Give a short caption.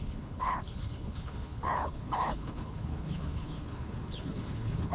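Five short, harsh bird calls.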